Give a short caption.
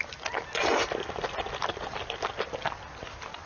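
A person eating sticky wide potato-starch noodles.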